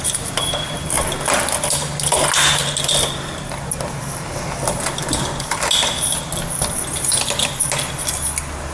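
A bunch of keys on a key ring jangling in the hand, with several sharp metallic clicks, the loudest about one and a half and two and a half seconds in, over a steady low hum.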